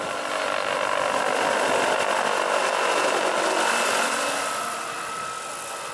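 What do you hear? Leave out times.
Large electric scale model Hughes 500 helicopter with a 2.65 m rotor in flight.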